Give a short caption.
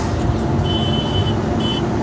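Electric-locomotive-hauled Indian Railways express train, the Paschim Superfast Express, running steadily along the track as it approaches and passes below.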